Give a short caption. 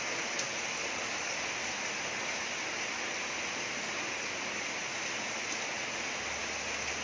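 Steady rain falling on foliage, an even hiss.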